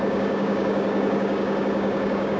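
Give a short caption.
Steady mechanical noise with a low hum and a few steady tones.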